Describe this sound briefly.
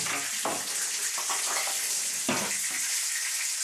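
Fish fingers frying in a pan with a steady sizzle. A few knocks from a knife and a wooden cutting board as a cucumber is sliced and the board is handled.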